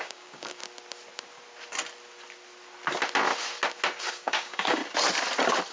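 Rummaging in a cardboard box, with plastic packaging crinkling in a run of rustles from about halfway through. Before that there are only a few light clicks and knocks over a faint steady hum.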